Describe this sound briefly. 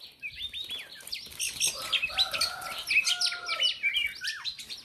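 Dense, rapid chirping and twittering of a female songbird's call, the kind used to rouse males to sing and fight.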